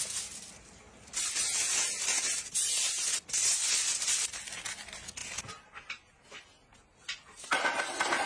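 Aluminium foil crinkling as it is wrapped around a beef shank, in a few loud bursts over the first half. Near the end, glowing charcoal pours from a chimney starter onto a grill grate with a loud clatter.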